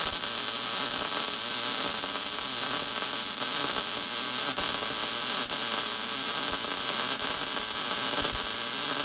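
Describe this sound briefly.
110-volt MIG welder running .023 wire on 3/16-inch plate at its maximum setting.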